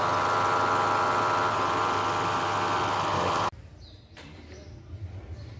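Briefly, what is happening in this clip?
Car engine running with a loud noise from a damaged alternator, a steady whine over the engine sound.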